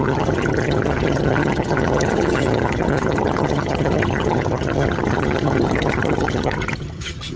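Hilsa and eggplant curry bubbling hard in an uncovered aluminium pot: a dense crackle of popping bubbles that drops away about six and a half seconds in.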